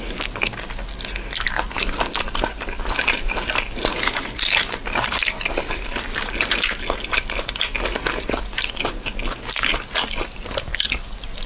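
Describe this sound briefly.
A person eating sea snails, sucking the meat from the shells and chewing, with many quick wet clicks and smacks.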